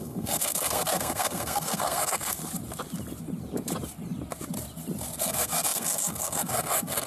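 A hand saw cutting through soft, fibrous banana tree trunks in quick back-and-forth strokes, with a short break a little past the middle.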